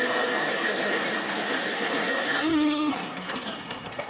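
Electric-hydraulic power units of SEFAC S3 heavy-duty mobile column lifts running with a steady hum and whine, then cutting off abruptly about three seconds in.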